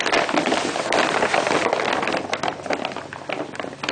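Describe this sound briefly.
Brown paper bag crinkling and rustling as a cat shifts inside it and a puppy noses at it.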